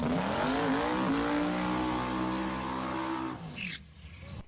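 Car engine accelerating hard, its pitch climbing with a brief dip about half a second in, then holding high until it stops just before three and a half seconds in.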